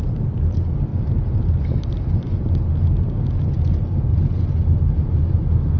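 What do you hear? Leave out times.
Steady low rumble of road and tyre noise inside the cabin of a moving hybrid car.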